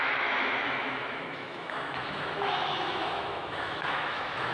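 Table tennis ball knocks dying away in a large, echoing hall, then two faint, sharp ball ticks, about four seconds in and near the end.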